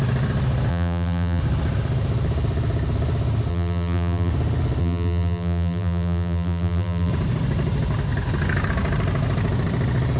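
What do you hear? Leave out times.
2016 Harley-Davidson Softail Slim's V-twin engine running under way, its note rising and falling with the throttle as the bike rides and picks up speed.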